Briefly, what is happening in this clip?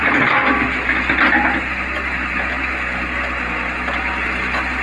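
Tata Hitachi 210 hydraulic excavator's diesel engine running steadily while digging.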